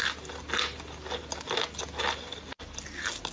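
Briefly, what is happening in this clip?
Close-up crunching and chewing of lumps of wet chalk: repeated sharp bites and crunches mixed with moist mouth sounds. There are a few very brief breaks in the sound where clips are joined.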